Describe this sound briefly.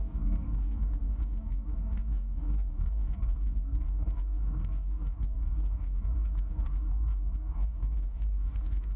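Wind buffeting the microphone of a camera on a mountain bike, with the rumble and rattle of the bike rolling over a dirt fire road and scattered knocks as the tyres hit stones.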